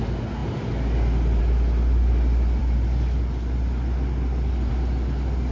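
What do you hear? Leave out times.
Diesel engines of intercity coaches running as they pull in and move past, a steady low rumble with road traffic noise that swells and eases.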